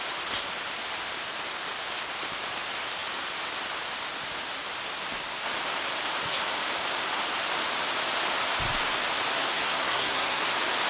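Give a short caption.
Heavy rain falling hard and steadily.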